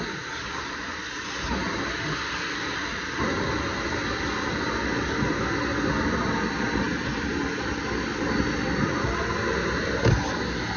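Vacuum cleaner running steadily while its hose wand sucks over the car trunk's carpet and plastic trim, with one sharp knock about ten seconds in.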